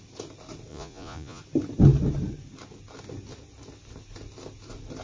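Small clicks and taps of fingers pressing and rubbing a glued shoe shank down onto the leather insole of a welted shoe, with one short, louder low sound about two seconds in.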